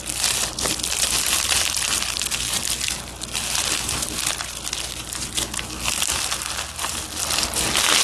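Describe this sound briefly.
Foam-bead slime (floam) being squeezed and kneaded by hand.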